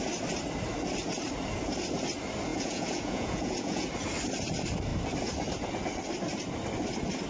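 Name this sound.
freight train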